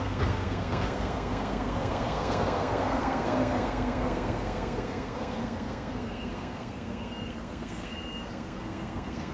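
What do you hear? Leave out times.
Road traffic passing close by.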